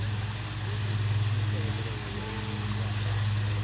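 Water splashing down a small rocky garden cascade, under a steady low hum that is louder than the water. Faint voices can be heard in the background.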